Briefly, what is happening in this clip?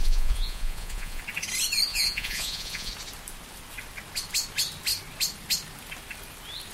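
Small songbirds chirping with scattered short calls and a few fast trills, over a faint steady hiss of light rain.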